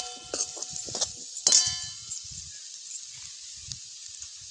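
A steel ladle clinks against a steel kadhai, ringing a few times while stirring eggplant and onion sabzi, with the loudest clink just under two seconds in. After that the vegetables sizzle softly in the oil.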